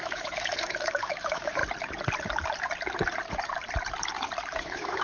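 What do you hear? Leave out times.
Spring water trickling faintly over stones in a shallow rocky stream, with a few faint clicks. The spring is still flowing undiminished.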